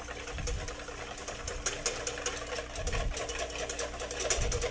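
Metal wire whisk beating eggs and cream in a stainless steel bowl: a fast, continuous metal-on-metal rattle.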